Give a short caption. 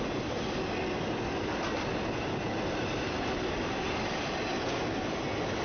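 Steel wheels of a freight train's intermodal well cars rolling past on the rails, a steady loud rumble and rattle with no let-up.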